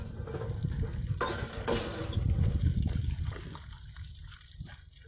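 Water running and splashing from a hand pump's spout as a buffalo works the pump handle with its horns, with two short knocks about one and a half and two seconds in; the flow grows fainter in the last couple of seconds.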